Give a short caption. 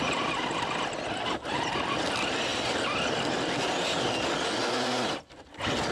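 Electric motor and geartrain of a Traxxas TRX-4 Sport RC crawler whining as it climbs a rock, the pitch rising and falling with the throttle.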